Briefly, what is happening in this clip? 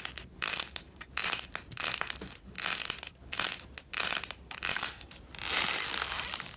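Slime being handled by hand, crackling and crinkling: a crusted iceberg slime crackling densely as fingers press through its crust.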